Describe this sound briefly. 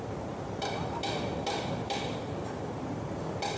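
Six sharp knocks with a short ring over a faint steady background.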